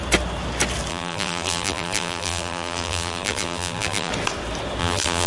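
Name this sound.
meat slapping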